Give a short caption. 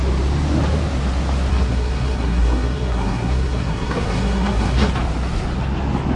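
Bus engine running with a steady low rumble on a muddy mountain road.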